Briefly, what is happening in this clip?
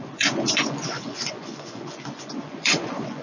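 Close-up mouth sounds of eating fried fish.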